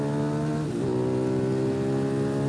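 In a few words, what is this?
motorcycle engine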